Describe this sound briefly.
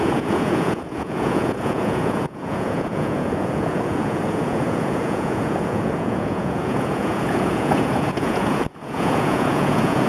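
Steady rushing noise of running water, broken off abruptly for a moment a dozen or so times.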